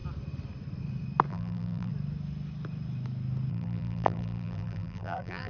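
Two sharp knocks of a cricket bat striking a ball, about three seconds apart, over a low steady hum, with a shout near the end.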